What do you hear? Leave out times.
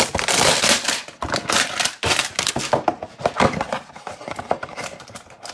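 Cellophane wrapper around a stack of trading cards crinkling and tearing as it is pulled off, with handling of the cardboard hanger box, in bursts with short pauses.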